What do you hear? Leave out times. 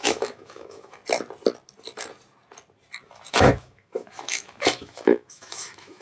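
Packaging being handled and torn open on an oracle card deck-and-book box: irregular crackling and tearing, with a couple of sharper knocks.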